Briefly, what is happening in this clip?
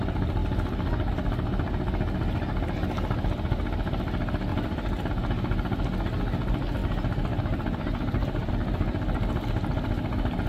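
Diesel engines of a large multi-deck river passenger launch running steadily as the vessel passes close by, a continuous low hum.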